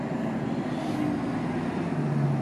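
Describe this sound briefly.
City bus approaching and pulling up to the curb, its engine running with a steady low hum that grows louder as it nears.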